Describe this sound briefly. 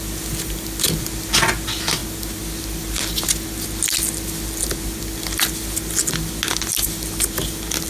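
Glossy slime being worked by hand: peeled and popped out of a flexible plastic ice cube mould and stretched, giving irregular sticky clicks, crackles and crinkles of bending plastic. A faint steady hum lies underneath.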